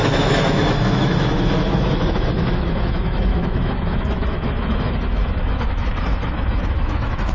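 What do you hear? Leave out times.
Boeing 747's four jet engines at takeoff thrust, a loud steady rumble with a high whine that slowly falls in pitch, over steady motorway traffic noise.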